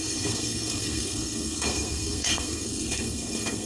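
Odading dough buns sizzling steadily in hot oil in a steel wok, with metal tongs clicking against the pan several times, the sharpest click a little past halfway.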